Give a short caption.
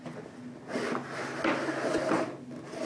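Cardboard phone box being opened by hand.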